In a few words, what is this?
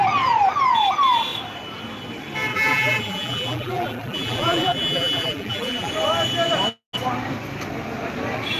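siren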